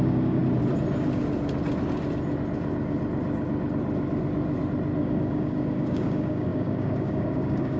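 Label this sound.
bus engine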